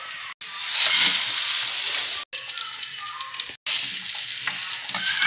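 Raw rice sizzling as it is toasted in hot fat with garlic in an aluminium pot, stirred and scraped with a wooden spoon. The sound cuts out briefly three times.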